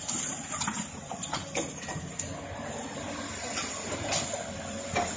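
Caterpillar 320D tracked excavator's diesel engine working steadily under hydraulic load. Sharp knocks and scrapes of broken concrete slab against the steel bucket cut across it, the loudest right at the start, then a few scattered clunks.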